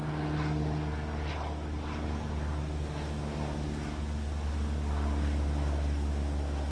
Soundscapes > Urban
Planes and helicopters above Philadelphia
This is a stereo recording taken from the back patio of my home in South Philadelphia on 9/4/25 a few hours before the first game of the Eagle's season vs. the Cowboys. Several planes and helicopters have been overhead all afternoon. Sounds like a warzone, or a party. You decide.
backyard, breeze, chaos, city, plane, war